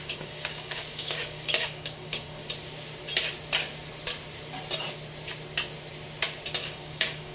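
A metal turner scrapes and clanks against a pot, about twice a second, as garlic, onion and ginger are stirred while they sauté in oil. A soft sizzle runs underneath, with a steady low hum.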